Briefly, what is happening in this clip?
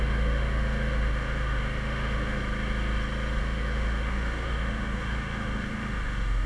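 Honda Rubicon ATV's single-cylinder engine running under way.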